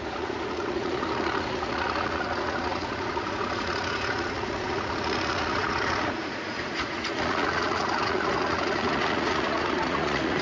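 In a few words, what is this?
diesel locomotive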